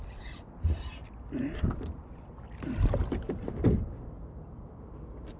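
Handling noise in a plastic Perception kayak: knocks, scrapes and creaks of the hull and fishing rod, with a knock about half a second in and the loudest bumps and creaks between two and a half and three and a half seconds in.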